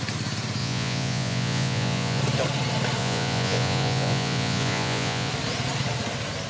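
A motor engine running steadily at an even speed, a low pulsing hum.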